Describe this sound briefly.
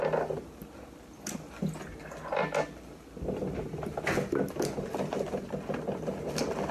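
Plastic squeeze bottle of ranch dressing squeezed upside down over a slice of bread: a string of irregular short squirts, taps and clicks.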